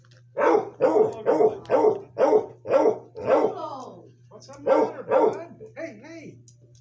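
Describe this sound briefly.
Dog barking in a quick run of short, loud barks, each dropping in pitch, coming in three groups with brief pauses between them.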